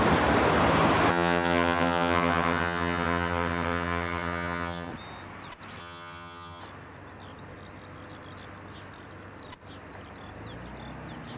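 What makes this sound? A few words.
airplane engine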